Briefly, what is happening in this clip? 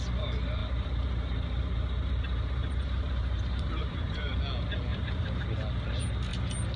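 Steady low rumble of a fishing boat's engine running throughout, with brief distant voices in between.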